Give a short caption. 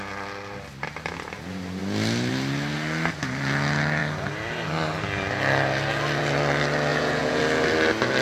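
Rally cars at full throttle, engines revving up through the gears with the pitch climbing and dropping at each shift.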